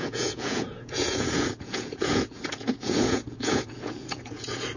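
A person slurping ramen noodles in a series of short, noisy, uneven bursts.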